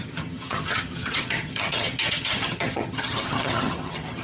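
Paper and a small cardboard box being handled as the test kit is packed: a flurry of quick rustles and light taps through the first three seconds or so, then quieter handling.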